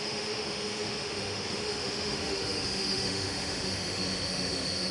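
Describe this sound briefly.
AG600 amphibious aircraft's four WJ-6 turboprop engines running as it taxis: a steady high whine over a low drone.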